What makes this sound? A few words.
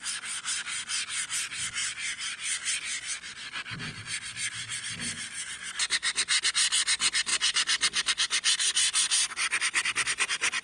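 sandpaper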